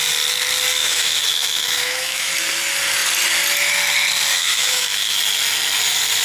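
Handheld angle grinder with a buffing pad running steadily against a rosewood board, a motor whine over a high hiss. About one and a half seconds in its pitch rises a little and it grows slightly quieter, then it settles back to its earlier note.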